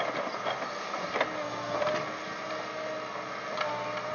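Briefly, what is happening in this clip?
Liebherr 906 crawler excavator working: the diesel engine runs steadily under load, and the hydraulic whine wavers in pitch as the boom, arm and bucket move. Scattered knocks and clatters come from the bucket and dropped earth.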